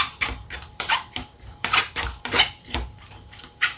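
Metal ladle scraping and pressing against a stainless steel mesh strainer as it mashes soft, cooked star gooseberry flesh, in quick, uneven strokes several times a second.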